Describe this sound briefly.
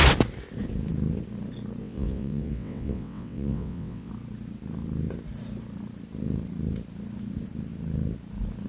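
Mother cat purring steadily and faintly while nursing her kittens, a low pulsing hum.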